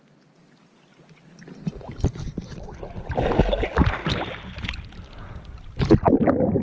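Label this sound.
water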